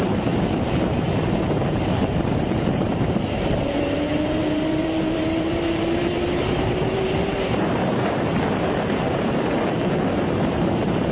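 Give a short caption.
Motorcycle at speed heard from a helmet-mounted camera: a loud, steady rush of wind and road noise.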